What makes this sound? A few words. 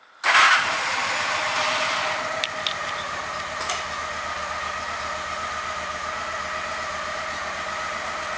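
motorcycle engine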